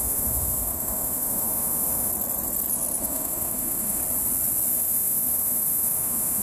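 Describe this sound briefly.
Outdoor ambience: a steady, high-pitched drone of insects.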